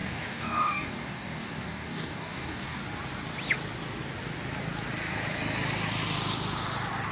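Outdoor ambience: a steady low rumble of distant traffic, with two short, slightly falling whistled bird notes about a second apart near the start.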